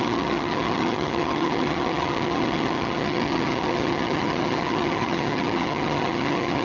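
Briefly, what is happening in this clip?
A steady mechanical hum, with several constant tones over an even noise, unchanging in level.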